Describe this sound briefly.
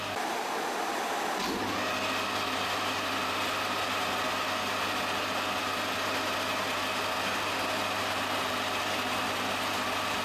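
Metal lathe running steadily while turning a small brass part, a motor and gear hum with a whine.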